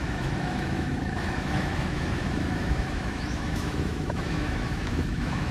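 Steady low outdoor rumble, like distant traffic, with a short high rising squeak about three and a half seconds in.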